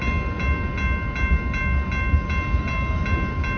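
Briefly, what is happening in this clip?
A train running past with a steady low rumble, over a continuous ringing tone and an even, fast ticking.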